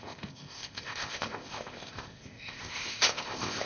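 Paper pages of a picture book being turned by hand: faint rustling that grows into a louder page flip with a sharp crackle near the end.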